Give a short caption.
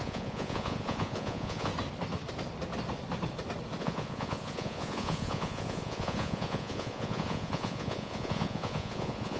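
Container freight train behind an EF210 electric locomotive running past close by, its wagon wheels clattering rapidly over the rail joints.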